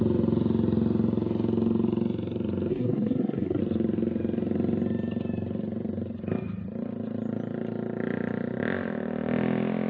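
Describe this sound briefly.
An engine running steadily.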